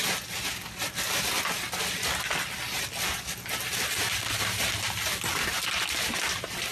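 Plastic bag rustling and crinkling as fish pieces are worked in breading mix inside it, along with the crackle of a fish-fry mix packet being handled.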